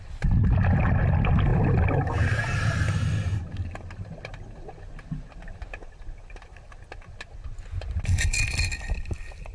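Diver breathing through a scuba regulator underwater: a loud rumble of exhaled bubbles, then the hiss of a breath drawn in, with another hissing inhalation later on.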